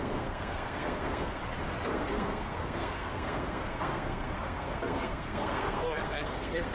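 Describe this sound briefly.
A steady low rumble with wind buffeting the microphone, and some muffled, indistinct voice sounds.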